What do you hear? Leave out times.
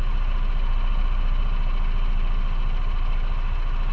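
Motorcycle engine running at a steady low hum with no change in revs, along with even road or wind noise.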